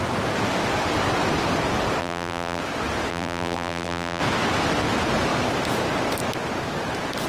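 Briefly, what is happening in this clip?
Steady sea surf washing on the shore, mixed with wind.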